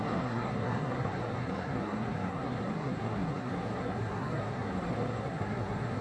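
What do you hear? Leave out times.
Air rushing over a Hobbyking Breeze model airplane in flight, heard on its onboard camera, with a faint steady high-pitched whine on top.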